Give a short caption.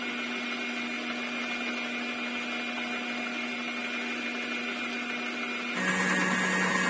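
Stand mixer motor whirring steadily while its whisk beats egg whites with sugar into meringue.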